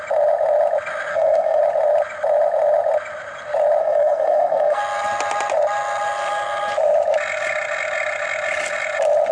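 Small electric gear motors of a Huina remote-control toy excavator whining in short stop-start bursts as the boom and bucket are worked. About halfway through, a steadier whine with a different pitch plays for about two seconds, with a quick run of clicks at its start.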